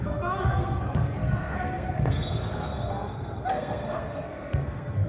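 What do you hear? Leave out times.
A basketball bouncing on a hardwood gym floor during play, with short high squeaks of sneakers and players' shouts, all echoing in a large gym.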